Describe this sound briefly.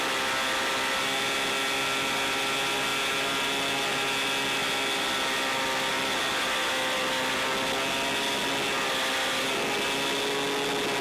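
Light airplane's piston engine and propeller droning steadily in flight, heard from a device taped to the outside of the airframe, with heavy wind rush over the microphone.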